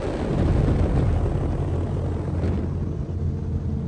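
Hovercraft heard from on board, its engine and fan running with a steady low drone under a broad rush of wind noise.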